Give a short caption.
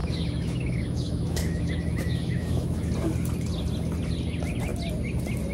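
Birds chirping: many short, quick calls that sweep downward, repeated throughout, over a steady low hum.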